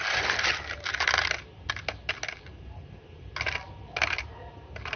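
A cat eating dry kibble from a foam tray: rustling for the first second and a half, then short, irregular crunching clicks as it chews the hard pellets.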